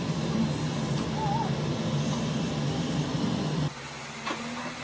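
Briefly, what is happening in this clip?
Heavy diesel machinery engines running with a steady low hum.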